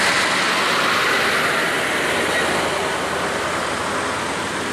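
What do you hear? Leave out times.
Steady highway traffic of cars and trucks passing close by uphill, with tyre noise and engines running.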